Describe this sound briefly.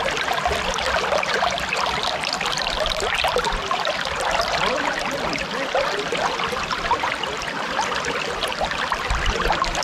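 Dunajec river water rushing, a steady splashing hiss.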